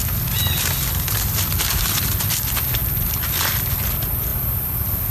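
Dry leaf litter rustling and crackling in scattered bursts under young monkeys play-wrestling, with a brief high squeak about half a second in.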